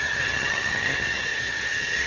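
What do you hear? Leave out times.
Quadcopter's electric motors and propellers whining as it lifts off the ground and climbs.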